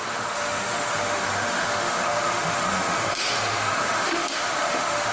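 Jones & Shipman tool and cutter grinder's wheelhead spindle, driven by its 3/4 HP three-phase motor, running with a steady hum. A few sharp metallic clicks come about three and four seconds in as the slides are worked by hand.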